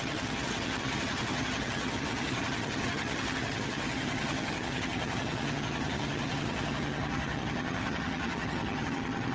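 An engine running steadily with a fast, even throb, at an unchanging speed.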